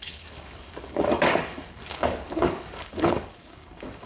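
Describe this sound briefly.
Irregular plastic knocks and clatter as a scooter's black plastic under-seat storage tray is worked loose and lifted off the frame, with the loose cables and bags inside it rattling.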